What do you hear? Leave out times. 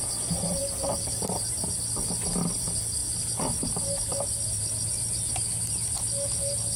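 Steady, high-pitched insect chorus with a fast pulsing texture.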